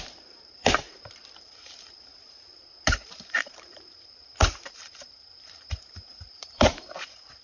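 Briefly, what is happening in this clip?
Machete chopping into a rotting palm stump.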